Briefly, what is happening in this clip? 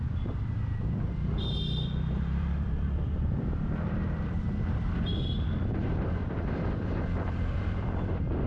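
A scooter riding through city traffic, picking up speed, with a steady low rumble of wind on the microphone and road noise. Several short, high-pitched vehicle horn beeps from surrounding traffic cut through it.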